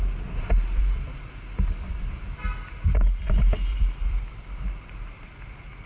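Wind buffeting the microphone of a camera on a moving motorbike, over a steady hiss of wet-road traffic, with a short horn beep about two and a half seconds in. The gusts die away for the last couple of seconds as the bike slows to a stop.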